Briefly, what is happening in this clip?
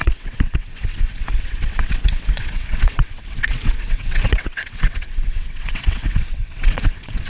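Mountain bike ridden fast down a dirt forest trail: a continuous low rumble from the tyres and ground, with frequent irregular knocks and rattles from the bike as it hits bumps.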